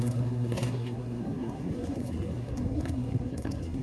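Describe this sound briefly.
A few light metallic jingles of loose coins being carried, over a steady low hum.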